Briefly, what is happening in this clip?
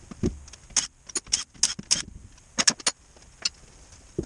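Metal clanking and knocking as a JATCO JR403E automatic transmission is unbolted on a steel workbench, with tools and parts set down on the metal top.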